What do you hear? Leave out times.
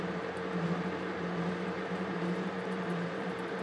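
Metal lathe running under power while a single-point threading tool takes a pass on a coarse thread in a steel shaft: a steady hum with the hiss of the cut.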